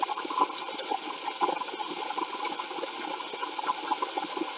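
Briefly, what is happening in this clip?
Electric kettle heating water from cold with its lid off: a steady, dense hiss and crackle as steam bubbles form on the hot heating element, well before the water reaches the boil.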